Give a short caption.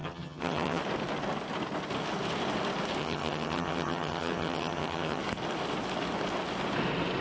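A thunderstorm.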